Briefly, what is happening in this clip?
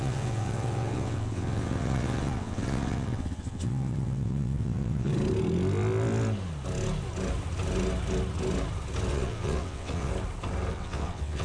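Honda 520 ATV's single-cylinder engine running under throttle as it wades through a creek, with water splashing against the machine.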